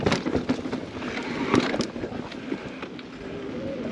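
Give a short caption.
Mountain bike rolling fast over a rocky, rooty dirt trail.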